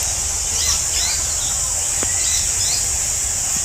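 Countryside ambience: a steady high-pitched insect drone with several short bird chirps over it.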